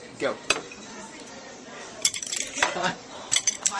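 Wooden chopsticks clacking and scraping against a ceramic plate as they jab at a pea, with one sharp click early on and then a quick run of sharp clicks in the second half.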